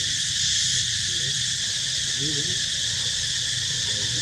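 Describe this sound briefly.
Steady, unbroken outdoor insect chorus, a high shrill drone that dominates throughout, with faint short rising and falling calls underneath it here and there.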